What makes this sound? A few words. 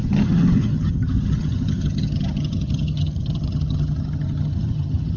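motorcycle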